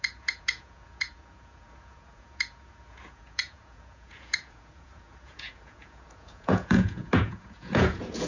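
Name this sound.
Geiger counter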